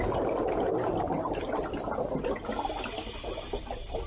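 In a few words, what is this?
water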